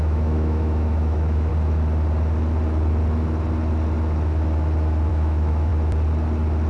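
Cessna 172N's four-cylinder piston engine and propeller running steadily at climb power, heard as a constant low drone inside the cabin.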